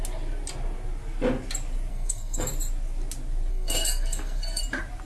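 Light metallic clinks and knocks of a ladle and a non-stick pan on a stove, clustered about three and a half seconds in, over a steady low hum.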